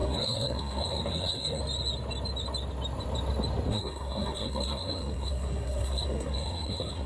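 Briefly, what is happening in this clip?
Crawler bulldozer pushing a load of dirt and rock: the diesel engine runs under load while the steel tracks squeal and clank.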